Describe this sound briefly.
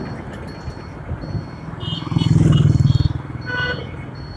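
Riding a motorcycle in city traffic: wind buffeting the microphone over engine and traffic noise.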